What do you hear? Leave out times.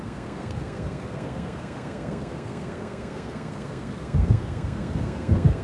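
Heavy rain falling steadily, with rolling thunder.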